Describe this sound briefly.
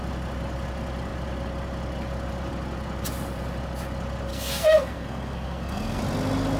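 Mack LE garbage truck idling while wheeled carts are banged into its Heil carry can, giving a string of clanks and thuds.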